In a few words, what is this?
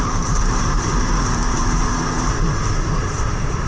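snowmobile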